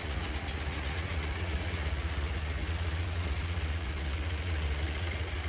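Engines of small pickup trucks idling in a queue: a steady, low, pulsing rumble.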